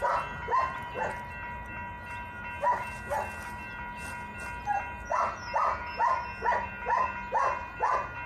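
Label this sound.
crossing bell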